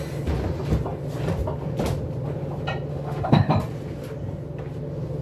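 Kitchen clatter of cookware and utensils being handled: scattered knocks and clinks, with a cluster of louder knocks about three seconds in, like a cupboard door or drawer bumping. A steady low hum runs underneath.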